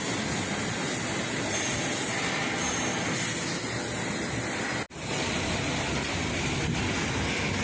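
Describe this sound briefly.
CNC hydraulic press brake running, giving a steady, even hiss-like machine noise.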